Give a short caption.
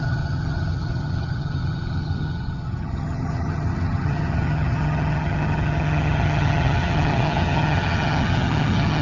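Compact farm tractor engine running steadily under load while it pulls a bar of disc hillers through loose soil to cover a potato row. The engine hum shifts in pitch a few times.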